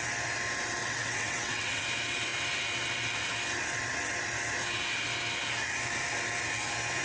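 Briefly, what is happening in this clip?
Electric hot-air blower running steadily: a continuous rush of air with a high motor whine over it, its tone shifting a little a few times.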